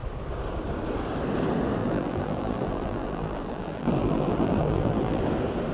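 Surf washing and breaking against the boulders of a rock jetty, with wind buffeting the microphone. The rush steps up louder about three and a half seconds in.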